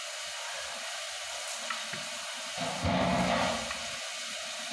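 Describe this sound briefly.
Diced tomatoes cooking in a pot on a gas stove, giving a steady sizzling hiss.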